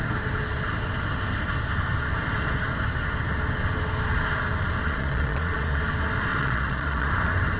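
Self-propelled forage harvester running steadily while chopping maize and blowing it into a trailer: an even, unbroken rumble and rush with a faint tone held on one pitch.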